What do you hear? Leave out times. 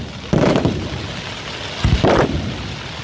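Aerial firework shells bursting. A rapid string of sharp bangs comes first.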